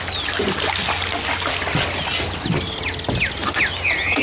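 Birds calling and chirping at dawn over a steady high-pitched drone, with a short fast trill in the middle and two sharp clicks near the end.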